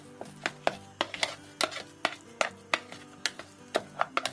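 A spoon stirring thick fish-cake paste in the plastic bowl of a food processor, knocking and scraping against the bowl: a quick run of sharp clicks, about four or five a second.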